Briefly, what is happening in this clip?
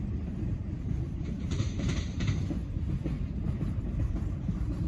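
Norfolk Southern Triple Crown RoadRailer trailers rolling past on their rail bogies.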